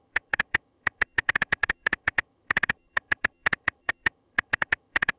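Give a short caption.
Phone keyboard key-press clicks as a text message is typed.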